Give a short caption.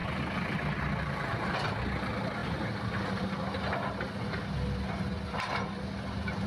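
Diesel engines of Hitachi hydraulic excavators and dump trucks running steadily, with a few short, sharp knocks scattered through.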